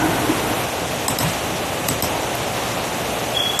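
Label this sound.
keys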